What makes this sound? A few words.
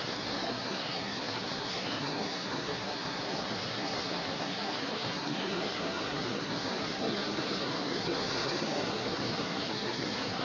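stream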